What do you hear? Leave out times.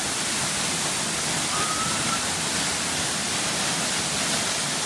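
A waterfall in full flow, swollen with snowmelt, gives a steady, loud rush of falling water.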